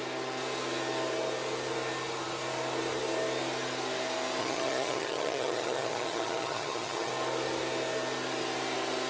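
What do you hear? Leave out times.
Stihl BG 86C handheld leaf blower, its small two-stroke engine and fan running steadily at a constant speed.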